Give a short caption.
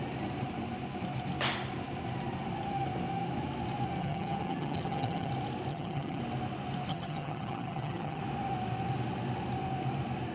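Prusa i3 3D printer at work on the last layers of a print. Its stepper motors give a whine that wavers gently in pitch as the print head moves, over a steady low hum.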